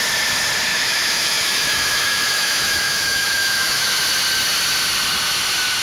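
F-22 Raptor's twin Pratt & Whitney F119 turbofans running at taxi power: a loud, steady jet rush with a high whistle that slowly drops in pitch as the jet turns past.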